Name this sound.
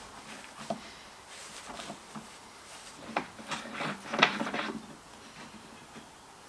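power drill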